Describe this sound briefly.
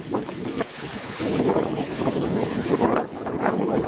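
Wind buffeting the camera microphone in uneven gusts, over the wash of surf breaking on a sandy beach.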